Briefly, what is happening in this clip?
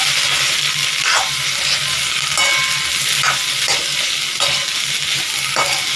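A metal spoon scrapes and knocks irregularly against a kadhai, stirring spiced potato and pea samosa filling, with a few short ringing scrapes. Under it runs the steady sizzle of the filling frying in the hot pan.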